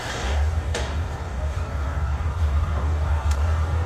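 Steady low roar of a glassblowing hot shop's gas-fired glory hole and furnace burners with the shop ventilation, setting in about half a second in. A faint click sounds about a second in.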